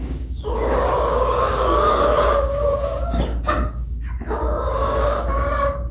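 Silkie rooster crowing twice: two long drawn-out calls, the first starting about half a second in and lasting about two and a half seconds, the second shorter.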